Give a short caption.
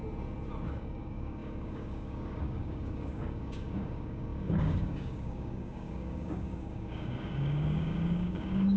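Jomo Electric Railway 700-series electric train (ex-Keio 3000 series) standing at a station with a steady hum.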